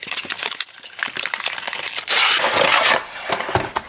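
A cardboard product box being opened and handled by hand: scattered small clicks and rustles of cardboard and packaging, with a longer scraping rustle just past the middle.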